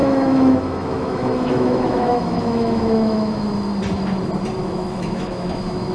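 Electric tram heard from inside the passenger car: the traction drive's whine slowly falls in pitch as the tram slows, over a steady rumble of wheels on the rails. A few short clicks come about three and a half to four and a half seconds in.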